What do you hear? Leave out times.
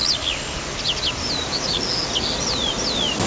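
Outdoor summer ambience of small birds chirping and twittering, with a steady high insect buzz that cuts in and out.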